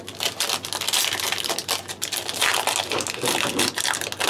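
Foil trading-card booster pack wrapper crinkling and crackling in the hands as it is gripped and torn open, a dense, irregular run of crackles.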